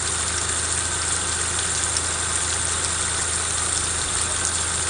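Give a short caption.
Flowing water: a steady rushing with a low rumble underneath, unchanging throughout, with a few faint clicks.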